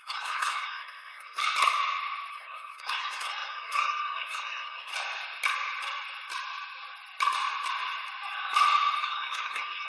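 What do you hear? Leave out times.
Pickleball rally.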